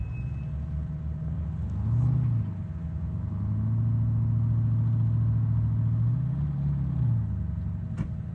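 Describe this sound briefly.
Porsche Cayenne's engine revving up and down over and over as the SUV crawls up a steep rutted dirt climb.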